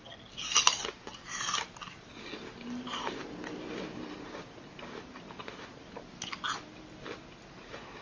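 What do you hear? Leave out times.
A crisp red apple being bitten and chewed close to the microphone.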